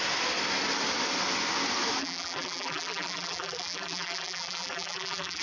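Steady outdoor background noise, an even hiss with a faint low hum and no distinct events.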